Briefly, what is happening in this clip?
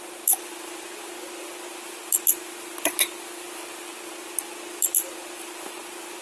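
Computer mouse clicking.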